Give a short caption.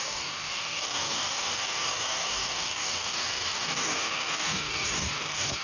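Handheld angle grinder with an abrasive disc grinding the steel of a railroad-rail anvil.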